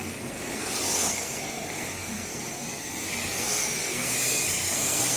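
Electric motors of 1/10-scale RC drift cars whining, rising in pitch as the cars accelerate around the track, three times, over a steady hum of mall background noise.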